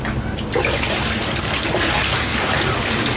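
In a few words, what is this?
water tap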